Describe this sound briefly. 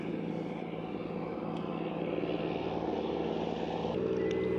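Small boat's outboard motor running steadily.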